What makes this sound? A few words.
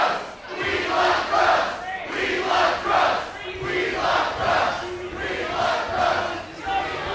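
crowd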